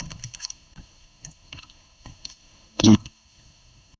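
A quiet pause on a video call, with faint scattered clicks, then one short vocal sound about three seconds in.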